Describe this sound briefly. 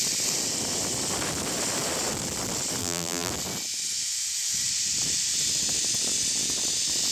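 Zip line trolley pulleys running fast along the steel cable with a steady, loud hiss and a faint wavering whine, while wind buffets the microphone in irregular gusts.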